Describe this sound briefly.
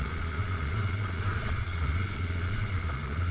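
Adventure motorcycle engine running steadily while riding a sandy dirt track, with wind noise on the microphone.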